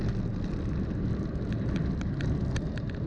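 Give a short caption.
Mountain bike rolling over a gravel road: a steady low rumble of tyres and wind on the microphone, with many small rattles and clicks from the bike.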